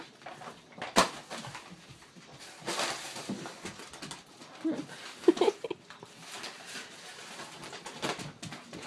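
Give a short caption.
Dogs playing with toys on a wooden floor: scuffling, rustling and knocks, with a few short falling dog vocalisations.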